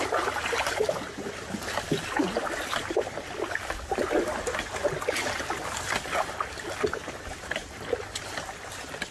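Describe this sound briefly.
Tucktec foldable kayak paddle dipping and splashing in lake water, stroke after stroke, growing fainter as the kayak pulls away.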